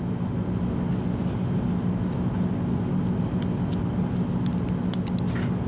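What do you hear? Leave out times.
Kitchen handling sounds: rustling, crinkling and short clicks and taps.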